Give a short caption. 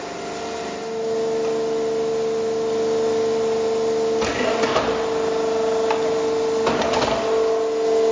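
Hydraulic pump on an Eaton Leonard VB75 CNC tube bender running with a steady hum.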